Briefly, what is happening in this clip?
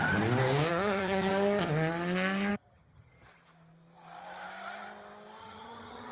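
Rally car engines revved hard through tight tarmac corners, their pitch rising and falling with throttle and gear changes, with some tyre squeal.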